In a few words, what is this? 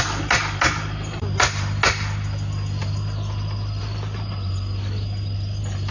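hammer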